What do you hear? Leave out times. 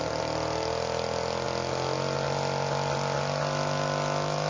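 McCulloch Pro Mac 1010 two-stroke chainsaw running on its freshly rebuilt carburetor.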